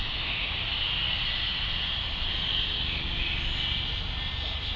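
Radio-controlled model jet flying past, its engine giving a steady high-pitched whine, over a low rumble of wind on the microphone.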